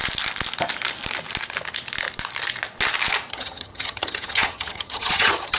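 Foil wrapper of a Bowman Chrome baseball card pack being torn open and crinkled as the stack of cards is slid out, a dense crackling with many sharp clicks.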